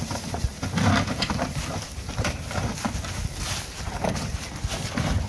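A hand-pulled ground-penetrating radar cart moving over asphalt: irregular clacks and rattles from its metal frame and antenna skid plates, over a low rumble.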